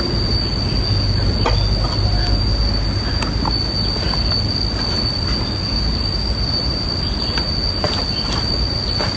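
Steady, unbroken high-pitched insect trill, with a single sharp click about one and a half seconds in and a few faint clicks and knocks.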